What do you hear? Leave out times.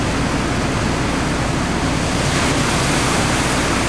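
Strong wind over a rough sea, rushing and buffeting the microphone with a heavy low rumble.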